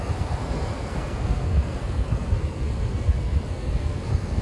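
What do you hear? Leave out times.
Small waves breaking and washing up a sandy shore, a steady rushing noise, with wind buffeting the microphone in a low, fluttering rumble.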